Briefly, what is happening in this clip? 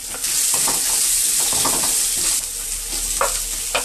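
Shallots, garlic and julienned carrots sizzling in oil in a metal wok, stirred with a spatula that scrapes and knocks against the pan again and again.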